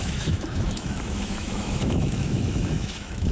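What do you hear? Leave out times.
Mountain bike riding down a dirt trail: steady tyre rumble with frequent rattling knocks over bumps and roots, and wind noise on the microphone.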